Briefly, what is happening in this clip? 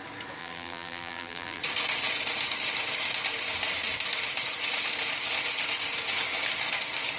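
Steel spiral cable of a Ridgid drain-cleaning machine spinning as it feeds out of a pipe, rattling and clattering metallically.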